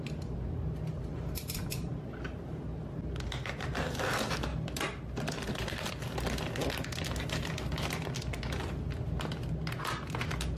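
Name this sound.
packaging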